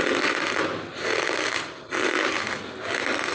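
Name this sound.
charcoal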